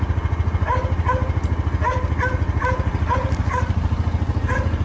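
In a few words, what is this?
ATV engine, dog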